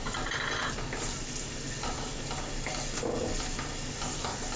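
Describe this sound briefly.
Diced onion sizzling in hot oil in a stainless steel sauté pan while a wooden spoon stirs it, with the spoon scraping and now and then knocking sharply against the pan.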